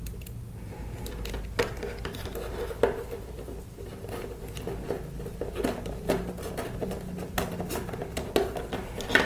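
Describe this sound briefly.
Small clicks, taps and scrapes of hands handling a plastic radio-transmitter housing and its circuit board while a small screw is driven in with a precision screwdriver.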